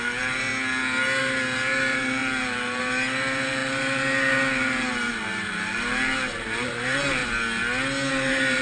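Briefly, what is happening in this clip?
Ski-Doo TNT 500SS snowmobile's two-stroke engine running at high revs under throttle.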